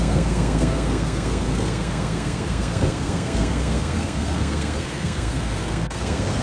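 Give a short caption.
Steady rain with rolling thunder.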